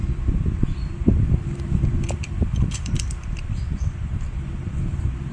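Utility knife blade cutting and scraping masking tape off a copper-clad PCB blank, with low rubbing and handling knocks and a few short sharp ticks about two seconds in.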